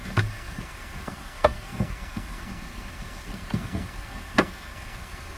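Scattered sharp plastic clicks and knocks from a loose interior quarter trim panel and seat belt being handled, about five in all with the loudest near the end, over a steady hiss of rain.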